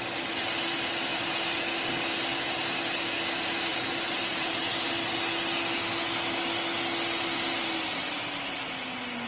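Motor of a Wolf Gourmet blender, out of its housing on the bench, running at a steady high speed under its automatic Smoothie program. From about seven and a half seconds in it slows, its whine falling in pitch and getting quieter.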